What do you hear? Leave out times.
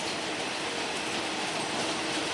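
Bombardier MX624 diesel locomotive and its passenger coaches passing close by at speed.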